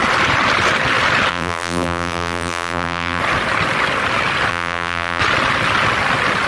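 Steady rush of wind over the microphone of a moving motorcycle, with the bike's engine and tyre noise underneath, easing for about a second near the middle.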